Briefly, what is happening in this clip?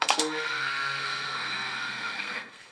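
Small electric skein-twisting motor starting with a couple of clicks.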